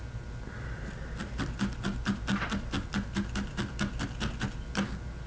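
Barbed felting needle in a pen-style holder stabbing wool roving into a burlap-covered pad, needle felting an ear into shape. It makes a quick, even run of soft ticks several times a second, starting about a second in and stopping about four and a half seconds in.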